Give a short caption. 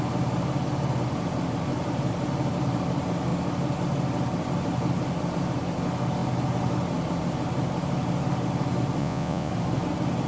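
Car engine and tyre noise at steady highway speed, heard from inside the car as a constant low hum that does not change.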